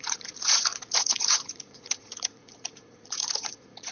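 Foil wrapper of a Topps jumbo football card pack being torn open and crinkled in the hands: a run of crackling rustles for about a second and a half, scattered crinkles after, and another short burst about three and a half seconds in.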